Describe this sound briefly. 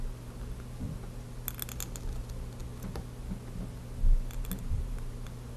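Pointed steel dip-pen nib in an oblique holder scratching and ticking on paper as letters are written, in small clusters of sharp clicks.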